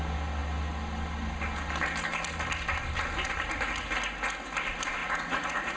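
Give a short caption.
A steady low electrical hum.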